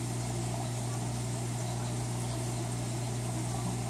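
Aquarium pump humming steadily: one low, even hum that does not change.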